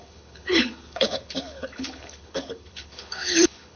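A person making short, strained coughing and groaning noises in pain, about half a dozen in a row.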